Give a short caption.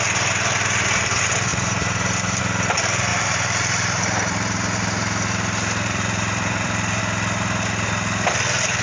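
Mini tiller's small petrol engine running under load while its rotary tines churn hard, previously untilled soil. A steady engine hum whose pitch shifts a few times, over a dense grinding noise.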